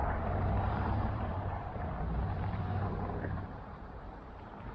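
A road vehicle passing on the street, its low rumble dropping away about three and a half seconds in.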